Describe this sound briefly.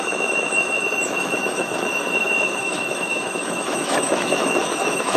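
Electric RC rock crawler (Axial SCX6 with a 3BRC Black Jacket 860kv sensored brushless motor on a Castle Mamba X ESC) crawling up rock, its drivetrain whining steadily at a high pitch over a rough, changing grind of gears and tyres on stone.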